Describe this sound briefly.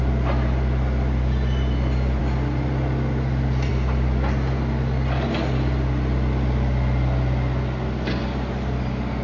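2014 JCB 8061CTS midi excavator's diesel engine running steadily while the boom, arm and bucket are worked.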